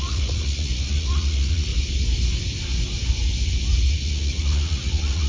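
Outdoor ambience: a steady low rumble and an even high hiss, with faint short chirping calls about once a second and longer curving calls in the second half.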